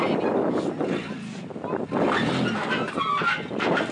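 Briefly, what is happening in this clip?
A vehicle engine idling steadily.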